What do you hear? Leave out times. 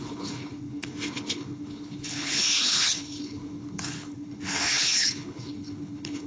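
Spyderco Paramilitary 2's CPM S30V steel blade drawn lightly along a Victorinox ceramic sharpening rod.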